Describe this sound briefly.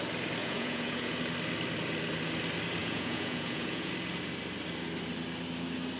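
Scag Cheetah zero-turn riding mower running steadily at mowing speed, its blades cutting thick grass.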